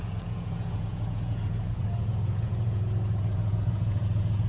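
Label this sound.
car engine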